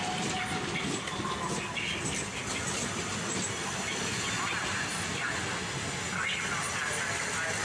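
Old passenger coaches rolling slowly past, their wheels rumbling and clattering over the rail joints, with people's voices mixed in. A short whistle sounds at the very start.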